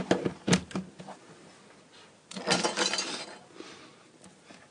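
Light clicks and clinks of handling, as a mains plug is pushed in and multimeter test leads are moved, with a rattly stretch of about a second midway.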